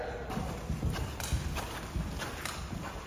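Horse's hoofbeats on an indoor arena's sand footing: dull thuds in a quick, uneven rhythm, with a voice trailing off in the first moment.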